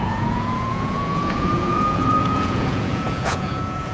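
Emergency vehicle siren sweeping up in pitch over about a second and a half, then holding a steady high tone, over a low rumble. One sharp click about three and a half seconds in.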